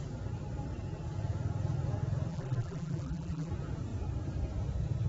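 Steady low rumble of outdoor background noise, of the kind left by distant engine traffic, with a brief high chirp right at the start.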